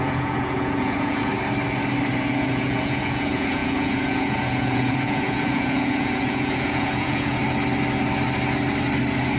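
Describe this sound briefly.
Diesel engine of a truck-mounted crane running steadily at a constant speed, powering the hoist as it lifts a heavy water-tower column.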